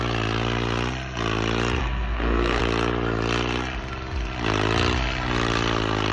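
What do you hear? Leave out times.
Diesel engine of a modified tractor running hard under heavy load, its pitch repeatedly sagging and climbing back as the throttle is worked.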